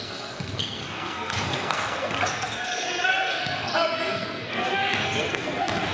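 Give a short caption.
Live basketball game sound in a gymnasium hall: a basketball dribbling on the hardwood floor amid indistinct shouting and chatter from players and onlookers, echoing.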